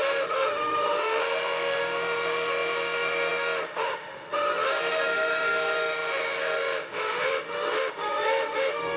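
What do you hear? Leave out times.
Shay geared steam locomotives blowing their chime steam whistles: long blasts of several tones together, wavering in pitch where the whistle is worked.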